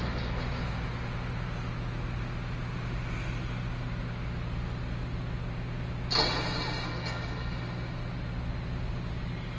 內埤路, Su'ao Township - walking on the Road
walking on the Road, Traffic Sound